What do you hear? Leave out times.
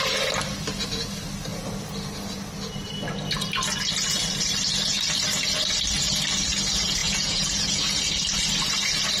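Crab water being poured from a stainless steel bowl into a stainless steel pot, a steady trickle and splash as the clear top liquid is decanted off the settled crab.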